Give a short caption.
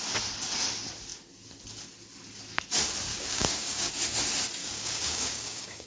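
A steady hiss of background noise.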